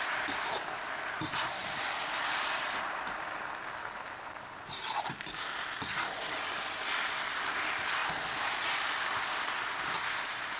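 Hakka noodles and vegetables sizzling in a hot pan as they are sautéed, a steady sizzle with a few clicks and knocks from the stirring utensil.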